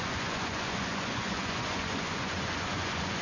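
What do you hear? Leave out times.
Waterfall: falling water making a steady, even rush.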